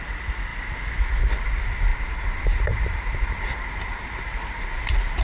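Muffled low rumble of wind and movement on a helmet-mounted GoPro in its sealed housing as the mountain bike gets rolling, under a faint steady high whine. A sharp click comes about two and a half seconds in, and a smaller one near the end.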